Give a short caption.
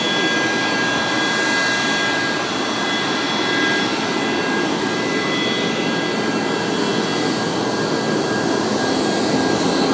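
Boeing 737-200's Pratt & Whitney JT8D low-bypass turbofan engines at takeoff power as the jet rolls and lifts off.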